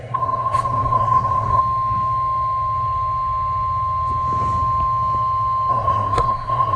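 NOAA Weather Radio's 1050 Hz warning alarm tone through a Midland weather alert radio's speaker, one steady high tone that comes in just under half a second in. It signals a severe thunderstorm warning about to be read. A sharp click sounds about two-thirds of the way through.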